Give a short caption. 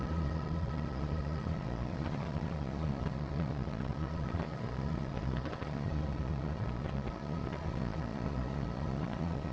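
Helicopter engine and rotor running steadily in flight, heard from aboard: a constant low drone with a thin steady whine above it.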